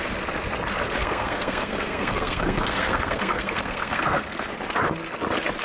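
Mountain bike rolling down a steep, loose, rocky dirt trail: a steady rumble of tyres on gravel, with the bike rattling and a few louder clatters over rocks.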